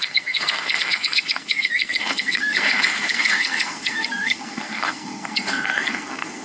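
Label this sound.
quail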